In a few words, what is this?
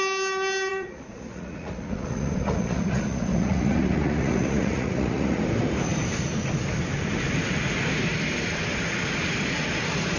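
freight train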